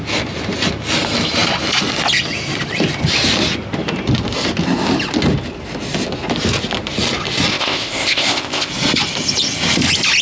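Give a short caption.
Razor knife blade drawn through a 1-inch pink foam insulation board, an irregular scratchy crackle in many short strokes as the blade cuts along the marked line.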